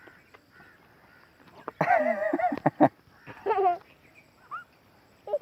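Three quavering animal calls, the first the longest at about a second, the last falling in pitch near the end.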